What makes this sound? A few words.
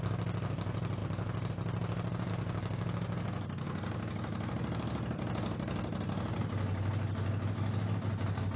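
motorcycle engine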